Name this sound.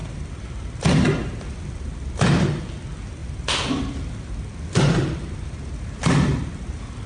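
slaps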